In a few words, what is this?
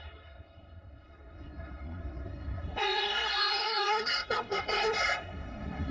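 freight train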